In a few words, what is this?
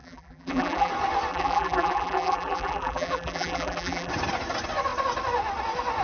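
truck engine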